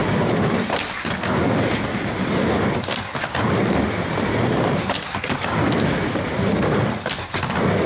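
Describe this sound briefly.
Skateboards rolling back and forth across a wooden mini ramp.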